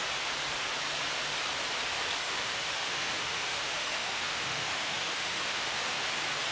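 Heavy rain pouring down on woodland leaves, a steady, even hiss.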